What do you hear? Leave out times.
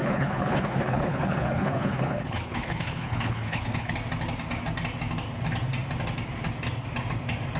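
Chevrolet Opala inline-six engines across several cuts.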